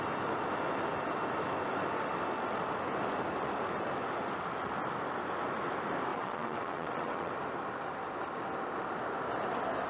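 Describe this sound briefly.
1996 Honda CMX250C Rebel's engine running as the motorcycle rides along.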